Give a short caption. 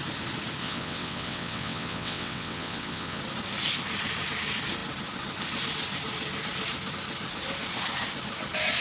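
Steady hiss of water spraying from a hose nozzle onto fish in a plastic basket.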